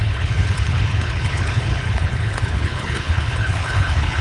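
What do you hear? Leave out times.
Airbus A330 twin jet engines running on a wet runway, a low rumble growing steadily louder with a thin whine rising slowly in pitch.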